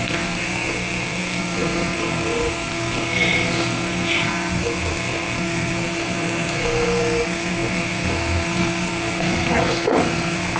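Steady electrical mains hum, with faint small noises and a single short knock about nine and a half seconds in.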